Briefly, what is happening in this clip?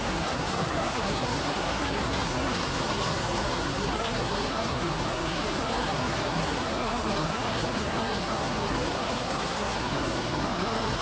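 Steady rain falling on the forest and wooden decking, a dense, even hiss.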